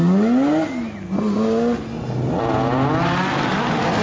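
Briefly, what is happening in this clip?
Race car engines at full throttle through a hairpin.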